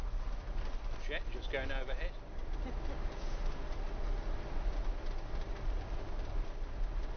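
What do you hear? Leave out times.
Steady low rumble of a motorhome's engine and tyres on the road, heard from inside the cab while driving.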